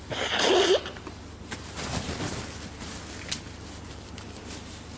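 A man's voice breaking into a single breathy sob about half a second in, followed by a low steady hum with faint stirrings.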